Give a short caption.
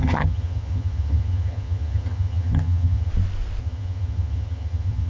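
Shallow lake water splashing and sloshing.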